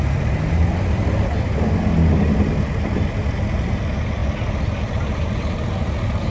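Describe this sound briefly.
Big-rig diesel engine idling with a steady low rumble.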